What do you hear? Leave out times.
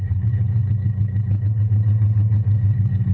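Kubota tractor's diesel engine running steadily, with several metal clanks from the Quicke loader's quick attacher.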